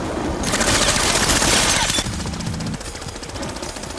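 Automatic gunfire in long, rapid bursts, a dense rattle of shots that starts about half a second in and stops about three seconds in.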